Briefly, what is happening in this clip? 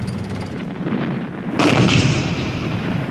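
A low steady rumble.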